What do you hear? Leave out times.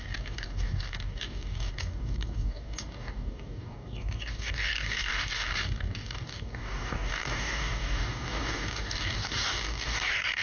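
Tulip and daffodil stems being cut with scissors and handled: a few short rustles and tearing sounds of leaves and stems, with scattered small snips and clicks.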